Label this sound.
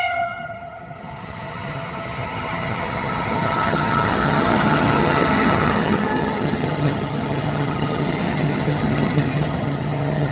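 train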